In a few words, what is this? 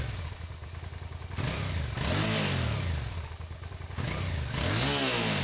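motorcycle engine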